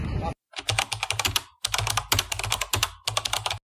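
Rapid clicking like typing on a computer keyboard, in a few quick runs, each broken off abruptly by dead silence.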